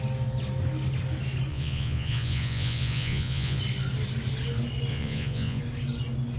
Jungle Alien Planet Fantasy Creatures Beast Drone Atmo Surround